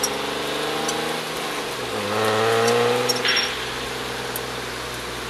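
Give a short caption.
A BMW E36 325is straight-six engine, heard from inside the cabin, pulling away under light throttle.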